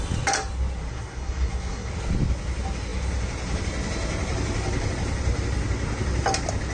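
A steady low rumble, with two sharp clicks, about half a second in and near the end, as the scooter's aluminium engine side cover and an oil can are handled and the kick-start mechanism is oiled.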